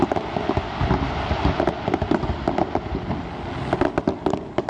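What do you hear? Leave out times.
Fireworks display: aerial shells bursting in a rapid, near-continuous string of sharp bangs.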